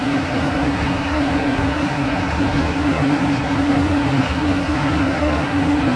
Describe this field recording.
Fête des Morts, Cimetière du Père Lachaise - Paris, Ventilation sous terre